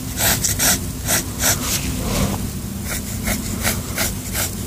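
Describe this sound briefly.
Pencil drawing on paper.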